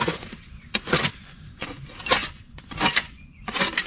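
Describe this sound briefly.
A short-handled mattock repeatedly striking packed earth and stones.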